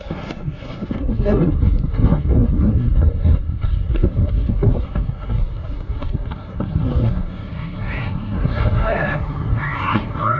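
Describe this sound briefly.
Running footsteps of racers on a dirt and grass trail.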